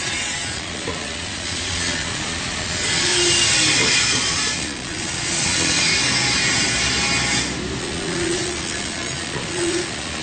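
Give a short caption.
Sandpaper rubbed by hand over a Yamaha R15 fuel tank, in repeated scratchy back-and-forth strokes, smoothing patches of body filler before painting.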